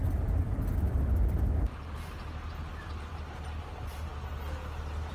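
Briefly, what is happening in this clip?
A bus in motion: the steady low rumble of its engine and road noise, heard from its open window.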